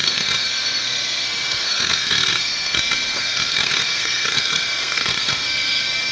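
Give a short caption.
Conner Peripherals CFS850A 3.5-inch hard drive (two platters, 3600 RPM) spinning with a loud, steady whine, overlaid with irregular bursts of head-seek chatter and clicks as the drive is read and written by the operating system.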